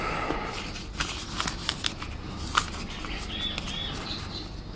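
Hands handling packaging: rustling and scattered light clicks as the Google Pixel Watch and its silicone band are worked out of a white cardboard tray, with one sharper click a little before three seconds in.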